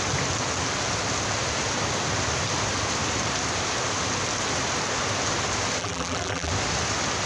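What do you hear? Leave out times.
Rain falling steadily on a waterlogged road and its puddles.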